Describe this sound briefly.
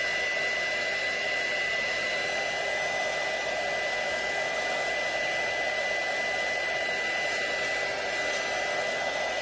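Embossing heat gun switched on.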